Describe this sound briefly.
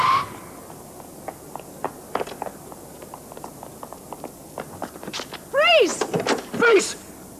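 Car engine revving hard with repeated tyre squeals as the car is driven fast and swerves.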